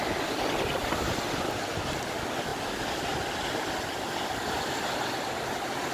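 Gusty wind rushing steadily through trees, with some low rumbling buffeting of wind on the microphone.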